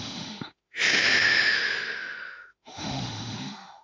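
A person imitating loud snoring: a long hissing 'shooo' breath out about a second in, then a rough, rasping snore breath in near the end.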